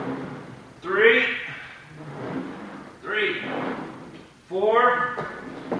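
A man's voice: three short vocal sounds spaced about one and a half to two seconds apart, in time with the exercise repetitions.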